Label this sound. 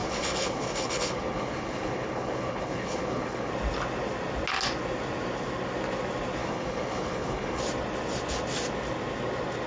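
charcoal drawing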